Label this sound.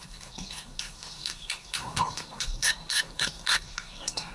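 taps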